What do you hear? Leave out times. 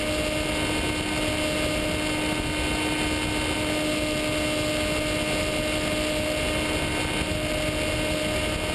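Electric motor and propeller of a Skywalker FPV model plane in flight, heard from the onboard GoPro: a steady hum with a higher tone over a rush of air.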